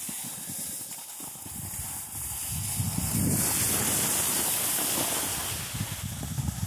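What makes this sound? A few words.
snow sliding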